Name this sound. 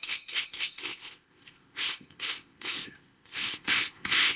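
sandpaper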